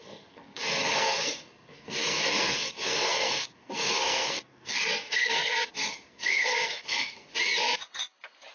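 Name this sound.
cordless drill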